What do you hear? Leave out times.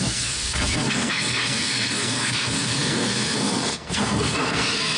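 Compressed-air blow gun blowing out the HVAC heater box of a mini excavator: a loud, steady hiss of air, broken by five short pauses as the trigger is let off.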